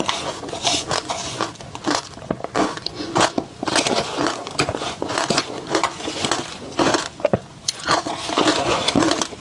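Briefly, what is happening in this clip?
Close-miked crunching and chewing of shaved ice dusted with matcha powder, eaten by the spoonful: a dense, unbroken run of crisp crunches.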